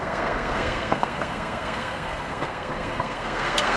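City road traffic: a motor vehicle passing close by, its noise swelling to a peak near the end.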